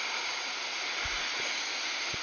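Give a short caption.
Steady hiss of sea surf washing over the rocks, with a few brief low thumps.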